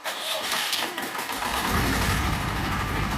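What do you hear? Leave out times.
Kirloskar 20 kVA diesel generator set being started.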